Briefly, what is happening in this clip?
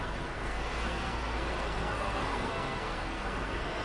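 Street traffic going past.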